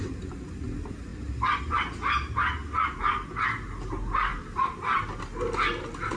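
A dog barking repeatedly in short barks, about two to three a second, starting about one and a half seconds in.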